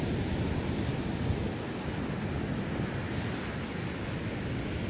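Surf washing onto a sandy beach in a steady rush, with wind buffeting the microphone.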